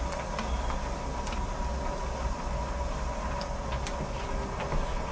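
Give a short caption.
Steady low hiss of water running while a newly installed 50-gallon water heater fills, with a faint scattered ticking from a paper sticker being handled and pressed onto the tank.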